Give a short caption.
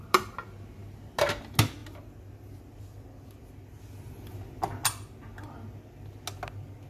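Baratza Sette 270W conical burr grinder grinding light-roast coffee beans straight into a portafilter.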